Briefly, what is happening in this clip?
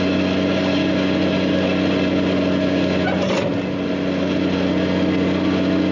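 Case IH Quadtrac tractor's diesel engine running steadily under heavy load as it pulls a tile plow through the field.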